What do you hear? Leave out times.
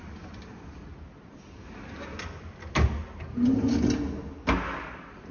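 Pull-out wire pantry baskets sliding on their runners, a rattling glide with sharp clacks as they hit their stops.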